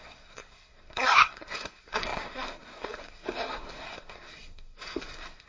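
Plastic powder-drink packets and a mesh zip pouch crinkling and rustling as they are handled, with a louder, brief sweeping rustle about a second in and a sharp click near the end.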